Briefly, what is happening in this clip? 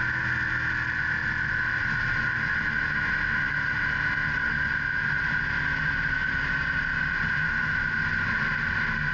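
Modified race car's engine heard from the in-car camera, running steadily on track.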